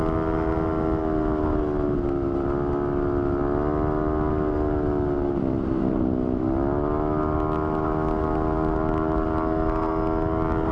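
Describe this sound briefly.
Yamaha Aerox 155 scooter's single-cylinder engine with an open muffler, running at high, steady revs during a top-speed run on a CVT set up with 11 g and 12 g roller weights, with wind noise underneath.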